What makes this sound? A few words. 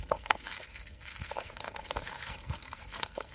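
crinkling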